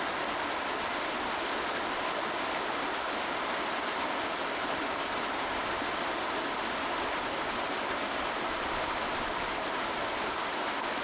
五峰旗瀑布, Jiaoxi Township, Yilan County - Waterfalls and Stream
Waterfalls and rivers
Zoom H2n MS+ XY
Jiaoxi Township, Yilan County, Taiwan, 7 December, ~11:00